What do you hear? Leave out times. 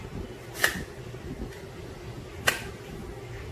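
Sharp metallic clicks of a SIG Sauer P320 pistol's slide being worked on its frame, six in all.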